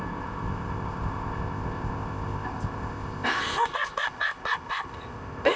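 Low, steady city-street traffic rumble. About three and a half seconds in, a man breaks into laughter, a quick run of short repeated bursts.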